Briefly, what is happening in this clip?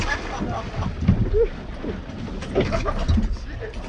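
Water rushing and splashing along a small sailing dinghy's hull, with wind buffeting the microphone, broken by a few short voice sounds.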